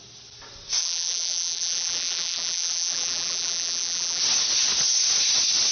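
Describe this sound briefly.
Compressed-air blow gun blasting into a CNC milling machine's work area.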